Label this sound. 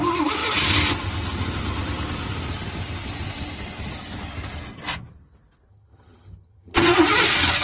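car engine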